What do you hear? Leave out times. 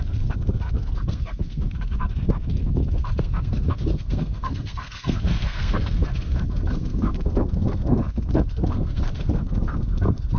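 Cocker spaniel panting hard as it runs, picked up close by a camera strapped to its body. A heavy low rumble of wind and movement on the microphone runs under it, with constant rustling and small knocks.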